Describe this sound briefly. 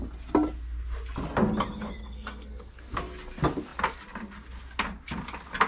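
Irregular scraping, rustling and knocking of packed spruce sawdust being cleared by gloved hand out of a bandsaw sawmill's blade housing into a plastic bucket. The housing has clogged because the dust bucket was not emptied in time. Birds chirp faintly now and then.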